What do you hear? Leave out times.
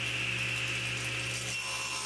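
Table saw running steadily while crosscutting small blocks from a 3/4-inch poplar strip on a crosscut sled set against a stop block.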